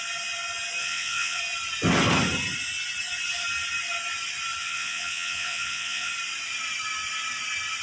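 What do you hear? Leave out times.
A steady high-pitched drone of several held tones, slightly wavering.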